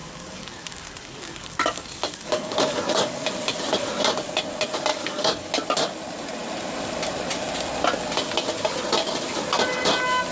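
Egg fried rice sizzling in a steel wok over a gas burner while a metal wok ladle scrapes and clanks against the pan. The clanks start about one and a half seconds in and come irregularly, several a second.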